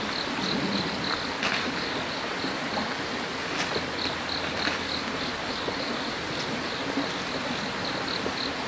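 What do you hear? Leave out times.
An insect chirping steadily in a fast, even pulse, with a few faint rustles and soft clicks from a wild boar piglet rooting in the soil.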